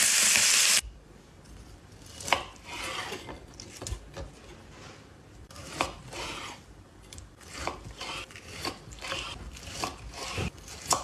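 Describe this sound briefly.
A few brief handling noises.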